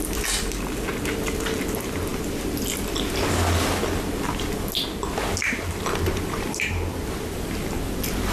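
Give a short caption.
Close-miked, messy eating of a whole ripe Jamaican mango: irregular wet bites, smacks and squelches as the juicy flesh is bitten and sucked off the fruit.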